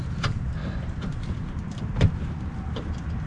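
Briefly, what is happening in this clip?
A few light plastic clicks and knocks as a headlight bulb is wiggled loose in its housing.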